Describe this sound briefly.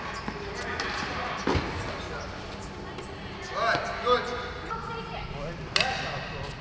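Tennis balls being struck by racquets and bouncing on indoor hard courts: scattered sharp hits and bounces throughout, echoing in the large hall, with players' voices in the background.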